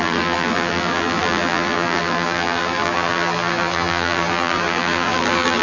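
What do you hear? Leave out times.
Lionel model train running on three-rail toy track.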